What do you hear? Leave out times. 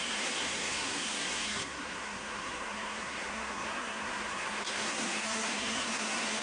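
VANiGO robot vacuum running, a steady whir of motor and brushes. Its pitch and loudness change abruptly several times.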